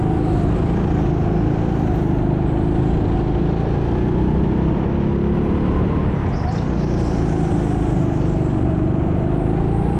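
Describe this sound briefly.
Go-kart engine running hard.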